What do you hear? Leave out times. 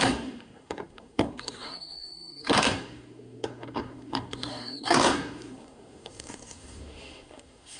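Plastic splash shield and fasteners being handled and fitted under a car.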